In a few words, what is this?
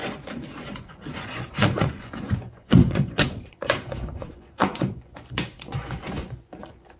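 security panel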